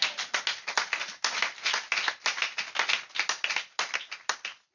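Hands clapping, a small group applauding with irregular, sharp claps at about four or five a second. The claps stop shortly before the end.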